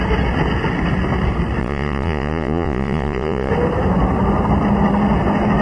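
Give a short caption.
Tamiya Grasshopper electric RC buggy driving hard over loose dirt.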